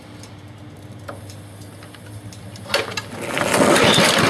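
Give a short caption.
Propane-fuelled lawn mower engine starting without re-adjustment of its fuel settings.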